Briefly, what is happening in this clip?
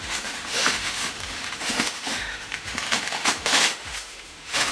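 Packaging crinkling and rustling by hand in irregular bursts as a gift is unwrapped and pulled out of a bag.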